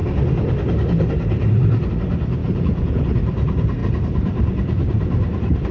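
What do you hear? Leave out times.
Fichtelbergbahn narrow-gauge steam train under way, heard from the carriage: a steady low rumble of the wheels on the rails with a few short knocks.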